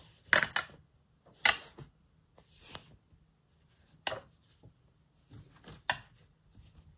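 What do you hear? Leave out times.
Scattered light clicks, ticks and rustles of a thin wire armature and torn calico strips being handled as the fabric is wrapped around the wire.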